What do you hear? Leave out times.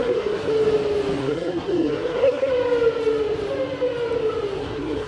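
Metro de Madrid train's electric traction drive whining, its pitch falling in three successive sweeps as the train slows, over a steadier lower hum.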